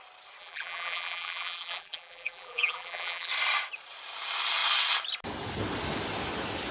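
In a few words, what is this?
firework fountain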